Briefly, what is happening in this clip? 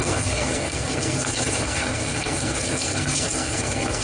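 Chicken pieces sizzling in hot oil and butter in an enamelled cast-iron Dutch oven: a steady, quiet hiss with small crackles.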